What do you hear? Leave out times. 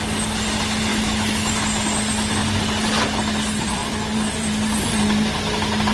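Construction machinery running steadily during a concrete slab pour.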